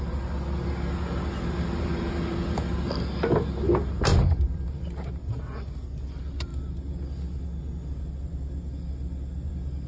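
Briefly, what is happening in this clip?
Chevrolet Caprice engine idling steadily, heard from inside the cabin as a low hum.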